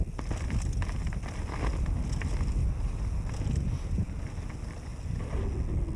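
Wind buffeting an action camera's microphone as a mountain bike descends a dirt trail at speed, with a steady tyre rumble and frequent rattling knocks from the bike over bumps.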